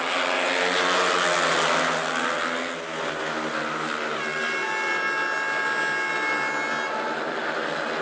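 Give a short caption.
Several 500 cc single-cylinder speedway motorcycles racing round the track together, their engines running hard and steadily.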